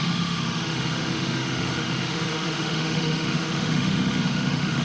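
Parkside cordless angle drill running steadily under load, its 10 mm wood bit stalled about halfway into C16 softwood and burning in the hole rather than cutting: the drill is too underpowered to drive a bit this size through.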